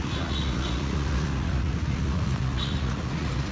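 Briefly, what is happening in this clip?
Steady low rumble of a motor vehicle engine running close by, with a faint even hum under it.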